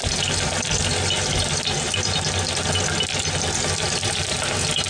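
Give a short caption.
Garlic frying in hot olive oil in a tilted stainless-steel pot over a gas flame: a steady sizzle with small crackles and pops.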